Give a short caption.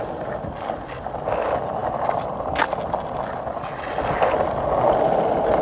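Skateboard wheels rolling steadily on rough asphalt.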